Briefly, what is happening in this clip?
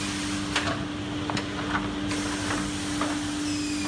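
JESH six-line woodworking boring machine running on auto feed: a steady motor hum under a dense drilling hiss as the bits bore into a wood panel. Sharp knocks come now and then, and the hiss drops away briefly a few times.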